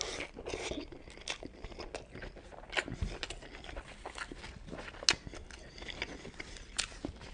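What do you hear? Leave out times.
Close-up eating sounds of an iceberg-lettuce wrap filled with roast chicken being bitten and chewed: many small crisp crunches and chewing clicks throughout.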